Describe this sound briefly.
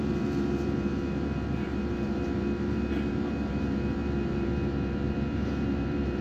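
Airliner jet engines running steadily, heard inside the passenger cabin: a constant drone with several steady hum tones.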